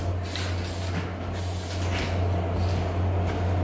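Aerosol can of Dupli-Color vinyl spray paint hissing as it sprays, its nozzle starting to sputter. A steady low hum runs underneath.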